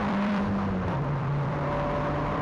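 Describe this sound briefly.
Mitsubishi Lancer Evolution VIII's turbocharged 2.0-litre four-cylinder engine driven hard, heard loud from inside the cabin.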